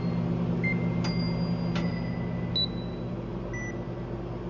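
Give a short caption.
Microwave ovens running with a steady hum.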